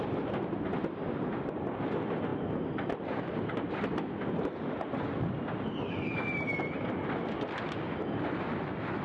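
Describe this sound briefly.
A continuous barrage of many distant fireworks and firecrackers going off across the city, a dense crackle full of sharp pops with no break.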